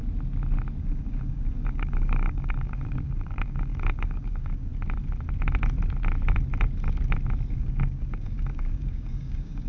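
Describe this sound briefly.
Engine and road noise of a moving vehicle heard from inside the cab.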